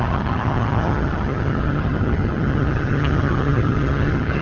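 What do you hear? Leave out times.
Road traffic on a seafront street: a steady rumble of cars.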